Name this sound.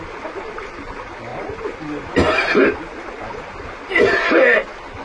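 retching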